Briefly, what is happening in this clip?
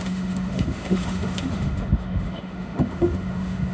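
Small fishing boat on open water.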